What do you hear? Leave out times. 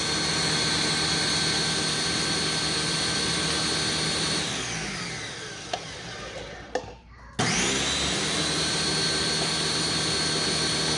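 Countertop blender motor running steadily as it purées a full jar of green smoothie, the final blend.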